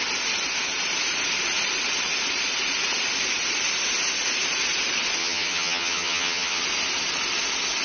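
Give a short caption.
Waterfall pouring fast down a rock face and splashing onto the boulders below: a loud, steady rush of falling water that does not change.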